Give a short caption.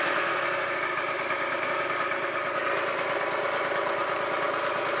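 Gilera DNA's two-stroke engine, bored out to 70 cc with a Stage6 kit and sport exhaust, starts suddenly and runs steadily.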